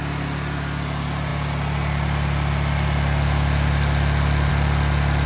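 Honda EU2000i inverter generator's single-cylinder four-stroke engine running steadily at high speed with eco mode switched off. Its drone gets a little louder over the first couple of seconds, then holds level.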